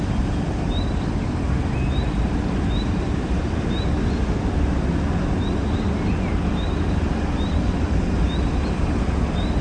via Santa Maria, Parabiago (Milan), zona industriale
Zona industriale, ditta Plastigreen
Nerviano Milan, Italy, 27 May